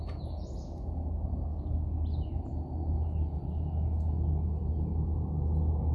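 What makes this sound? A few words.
bird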